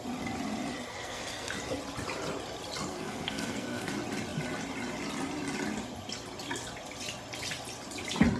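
Bathroom sink tap running and splashing while a face is washed at the basin. The water stops near the end with a sharp knock.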